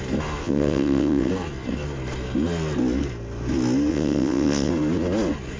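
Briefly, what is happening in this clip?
Dirt bike engine revving up and down over and over as the rider works the throttle through the trail.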